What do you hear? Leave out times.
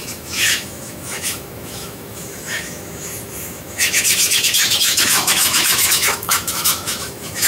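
Fine plastic tip of a liquid glue bottle drawn along a strip of paper.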